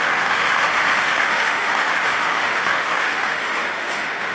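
Audience applauding, a steady patter of many hands clapping that slowly dies away over the last couple of seconds.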